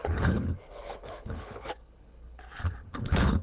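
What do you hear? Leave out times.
Close-up rumbling of a OO gauge model train coach being pushed by hand along the track, heard through a micro camera strapped to the coach. Long rumbling stretches.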